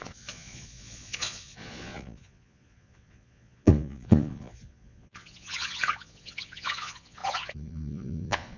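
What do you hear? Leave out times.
Close-up ASMR handling sounds of acrylic and plastic craft parts: a string of sharp clicks and taps, with rustling and scratching as pieces are moved and wiped, and UV glue is squeezed from a nozzle bottle along a clear acrylic frame.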